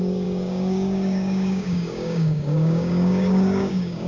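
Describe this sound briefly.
Maruti Gypsy's engine revving hard while it spins donuts, held at high revs with the pitch climbing.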